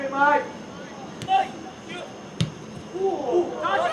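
Players' voices shouting and calling out on a soccer pitch during play, with one sharp thud of a ball being kicked about two and a half seconds in.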